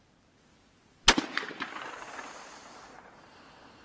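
A single shot from a Ruger GP100 .357 Magnum revolver, about a second in, sharp and loud, followed by a couple of quick echoes and a tail that fades over about two seconds.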